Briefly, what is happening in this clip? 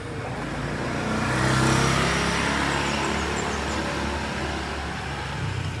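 Street traffic.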